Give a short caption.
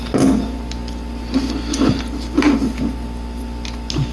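Scattered small plastic clicks and knocks as wired connector plugs are handled and pressed onto the coils of a pneumatic solenoid valve.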